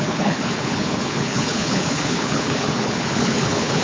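Steady outdoor background noise, an even rushing hiss with no distinct events.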